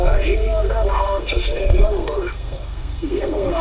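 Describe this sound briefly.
A caller's voice speaking over a telephone line into the broadcast, with a steady low hum underneath.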